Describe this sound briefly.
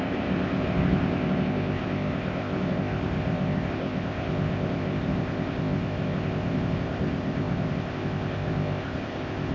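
Electric fan running steadily: an even rush of air over a low motor hum.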